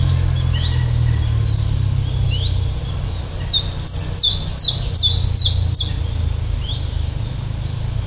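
A small songbird sings one short phrase of about seven quick, high, repeated notes near the middle, and another bird gives a few faint single chirps before and after it, over a low steady rumble.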